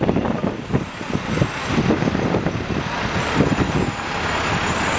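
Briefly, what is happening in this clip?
Dense city street traffic and the running engine of a double-decker bus, heard from its open top deck as it moves slowly through traffic.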